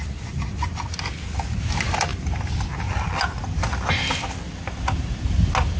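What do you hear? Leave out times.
Scattered small metallic clicks, clinks and scrapes of hand tools and wires as the power wires are unfastened from an air conditioner condensing unit's contactor, over a low rumble.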